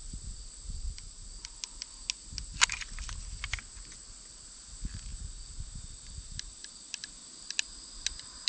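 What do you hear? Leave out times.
Steady high-pitched drone of insects, with scattered light clicks and handling noises from a hot glue gun and plastic pipe fittings being worked by hand.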